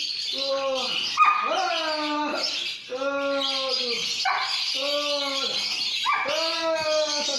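A dog barking over and over in drawn-out, pitched barks, about one a second, each dropping in pitch at its end; one sharp yelp-like bark about a second in is the loudest.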